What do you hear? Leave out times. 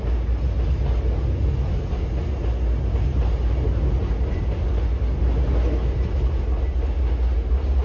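Hankyu 7000 series electric train pulling out of the platform.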